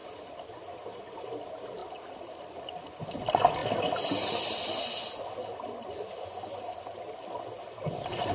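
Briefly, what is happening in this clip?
Scuba diver breathing underwater through a regulator.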